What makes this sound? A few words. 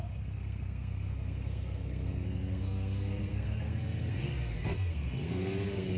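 motorcycle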